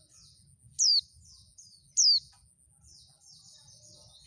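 Female white-eye (pleci) calling: two loud, sharp calls that sweep down in pitch, about a second and about two seconds in, with soft high twittering chatter between and after them.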